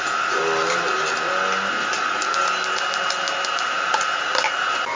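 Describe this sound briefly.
TIG tack welding of stainless steel square tubing: scattered light metal clicks and taps as the tube is set in place, over a steady high whine.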